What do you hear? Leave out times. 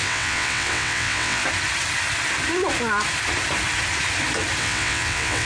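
A wok of clams and black snails sizzling steadily on the fire while seasonings are added.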